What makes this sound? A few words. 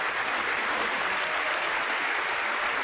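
audience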